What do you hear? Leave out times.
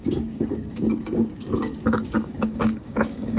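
Enamelware coffee percolator perking.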